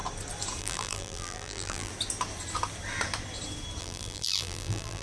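Beagle puppy eating dry kibble from a stainless steel bowl: irregular crunching and clicks of pellets against the metal, with one louder, brief sharp noise about four seconds in.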